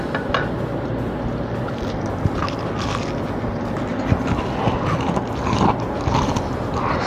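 Close-miked biting and chewing of crunchy breaded fried cauliflower: a few sharp crunches early on the first bite, then clusters of crisp crackling chews, loudest in the second half, over a steady background hum.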